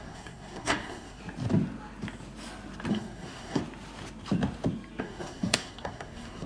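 A miniature Australian Shepherd puppy rummaging head-first through a fabric toy bin: irregular rustling and soft knocks as the plush and rubber toys are pushed about.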